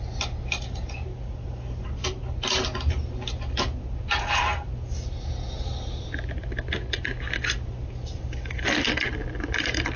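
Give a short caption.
Small brass rifle cases (300 Blackout) clicking and clinking as they are handled and worked through a Lee C reloading press with a flaring die.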